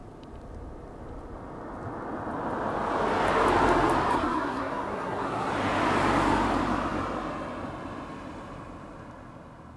Soundscapes > Nature
Two cars passing by on a street, captured from roadside perspective.
cars, driving, passing, road, street, traffic, transport, vehicles